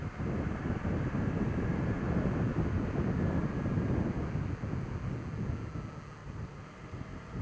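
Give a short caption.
Wind rushing over the microphone on a moving motorcycle, with the Suzuki SFV650 Gladius's 645 cc V-twin engine running underneath.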